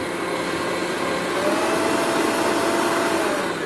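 Electric stand mixer running at speed, its beater whipping butter, sugar and strawberry jelly into a cake batter: a steady motor whir. Near the end the pitch falls and the sound dies away as the motor slows.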